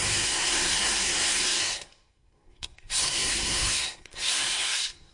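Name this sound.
cordless drill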